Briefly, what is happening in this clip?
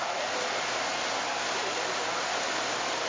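Steady loud rushing and rumbling of a large horizontal drum machine running in a barn, with a faint steady hum.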